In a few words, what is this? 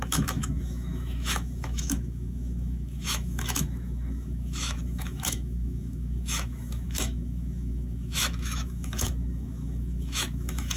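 playing cards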